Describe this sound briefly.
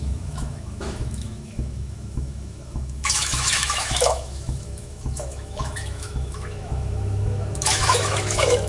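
Cupfuls of water poured into an empty aluminium pressure cooker.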